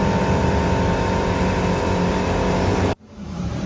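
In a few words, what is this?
motor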